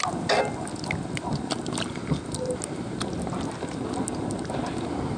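A metal ladle knocking and scraping against a cast-iron cauldron and a glass bowl as thick stew is ladled out, with the loudest clinks about a third of half a second in and smaller scattered clicks after.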